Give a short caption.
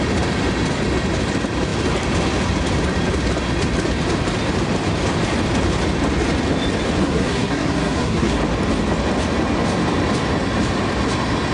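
Freight train cars (autorack, boxcar and tank cars) rolling past close by: a steady rumble of the moving train with the wheels clicking over the rail joints.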